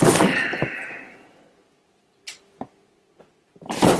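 Cardboard shipping case being handled: a sharp knock with a rustle that fades over about a second, two faint clicks, then another knock and rustle near the end.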